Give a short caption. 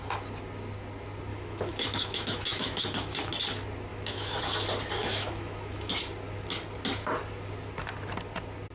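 Metal fork whisking mashed potato in a metal saucepan, scraping and clinking against the pan in spells of quick strokes with pauses between.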